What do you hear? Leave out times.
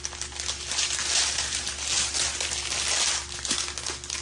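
Small plastic zip bags of diamond painting drills crinkling and rustling as they are handled and laid out in rows.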